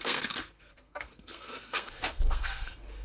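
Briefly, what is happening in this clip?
Hand work on a wooden desk: a steel ruler and craft knife clinking as they are moved and set down, and sheets of 6 mm Depron foam rubbing and tapping as they are shuffled and laid flat.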